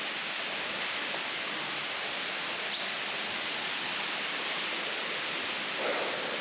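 Steady, even rushing outdoor noise with no distinct events, apart from a faint short click about three seconds in.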